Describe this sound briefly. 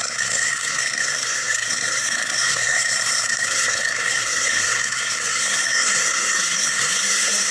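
Motorcycle engines running steadily.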